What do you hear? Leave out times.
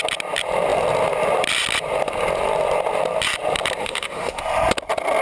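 Polyurethane skateboard wheels rolling and carving over smooth concrete, heard up close from a camera mounted on the board. A continuous rumble is dotted with frequent clicks and knocks.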